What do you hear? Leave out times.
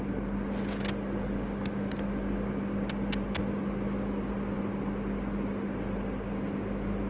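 Steady low hum over background hiss.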